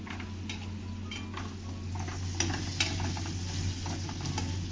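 Metal spatula stirring and scraping sliced sausage, mushrooms, capsicum and onion in an aluminium kadai, with irregular clinks and scrapes and a frying sizzle that grows louder about halfway through, over a steady low hum.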